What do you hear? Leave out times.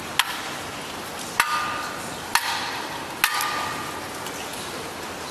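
Old wall-mounted tumbler light switches flicked by hand.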